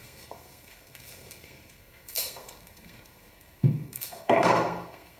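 Florist's snips cutting flower stems, with stems being handled. There is a sharp snip a little over two seconds in, a knock and then a loud crack about three and a half to four and a half seconds in that fades away, and another click near the end.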